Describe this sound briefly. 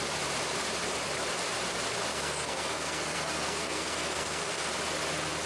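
Water pouring over a mill sluice into a churning pool: a steady, dense rush of falling water.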